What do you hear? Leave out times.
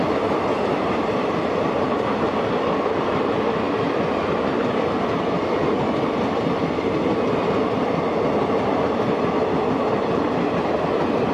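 Indian Railways express passenger coaches rolling past close by: a loud, steady noise of steel wheels running on the rails.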